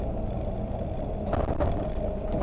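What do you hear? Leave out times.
Volvo 8900LE three-axle city bus driving, a steady low rumble of engine and road noise with several sharp knocks and rattles.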